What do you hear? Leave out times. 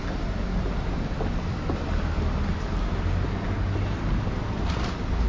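City street ambience: a steady low rumble of traffic with wind on the microphone.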